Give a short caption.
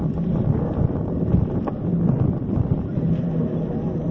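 Mountain bike riding along a dirt trail, heard from a handlebar-mounted camera: wind buffets the microphone over a steady rumble of tyres on the ground. Scattered short knocks and rattles come from the bike over bumps.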